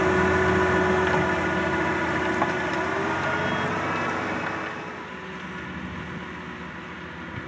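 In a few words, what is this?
tractor engine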